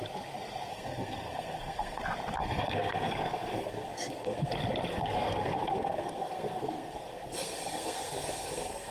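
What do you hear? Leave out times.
Scuba regulator breathing heard underwater: a short hiss on each inhale.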